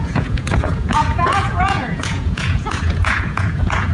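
A runner's footsteps slapping on asphalt, about three strides a second, growing louder as the runner approaches.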